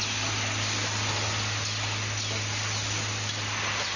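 Automatic caster assembly and bracket-riveting machine running: steady machine noise with air hiss and a low hum, and light clicks from the mechanism cycling.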